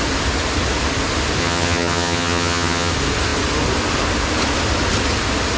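Steady rushing of river rapids: an even, unbroken hiss with a low rumble underneath.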